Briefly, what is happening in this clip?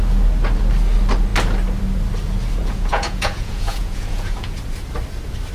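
Scattered sharp clicks and knocks of hand work on a bicycle in a repair stand as a saddle is fitted onto the seat post.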